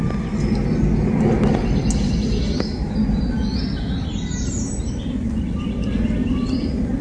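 Outdoor background ambience: a steady low rumble with faint, high bird chirps scattered through it.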